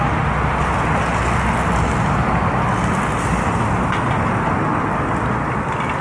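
Gas canister camping stove burner hissing steadily under a pot, with a single sharp metal tap about three and a half seconds in; the hiss gets a little quieter near the end.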